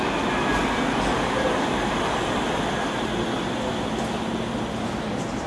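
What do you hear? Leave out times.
Manchester Metrolink tram pulling into an underground platform: the steady running noise of its wheels and motors, echoing in the enclosed station.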